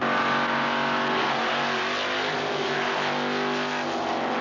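Drag racing cars at full throttle passing close by side by side, engines running loud. A quieter steady engine sound is cut off suddenly under about half a second in, and the loud engines take over.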